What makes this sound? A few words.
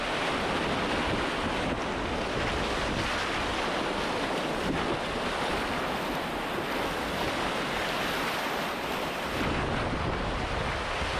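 river rapid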